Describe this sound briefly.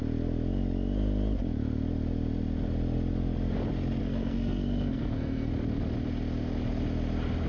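BMW R1250GS Adventure's boxer-twin engine running under way on a dirt track, its pitch rising and falling several times with throttle and gear changes as the bike picks up speed. Loose stones clatter now and then beneath the engine noise.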